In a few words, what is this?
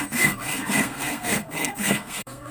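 hand saw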